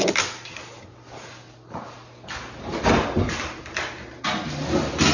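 Scattered knocks and thumps of household objects being handled and set down, with the loudest knocks at the very start, about three seconds in and about five seconds in.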